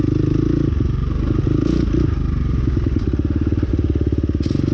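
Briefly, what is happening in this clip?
A ridden motor vehicle running steadily at a constant set speed: a loud, even drone with scattered short clicks and knocks.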